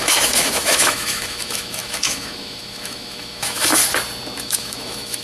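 Pages of a paperback book flipped by hand: a few short papery rustles and flicks with quieter gaps between.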